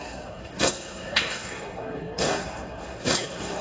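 Four sharp knocks at uneven intervals, ringing briefly in a large echoing hall, with people talking.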